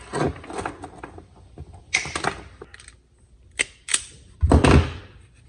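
Irregular clicks and knocks of small LED lights and their wires being handled on a wooden workbench, with a louder thump about four and a half seconds in.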